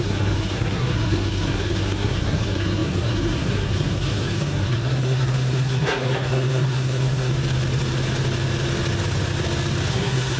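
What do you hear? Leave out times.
Autorack freight cars rolling past with a steady rumble. After a cut, Norfolk Southern diesel locomotives run toward and under the viewpoint.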